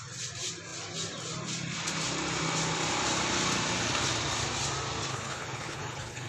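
A vehicle engine running, growing louder towards the middle and then fading again.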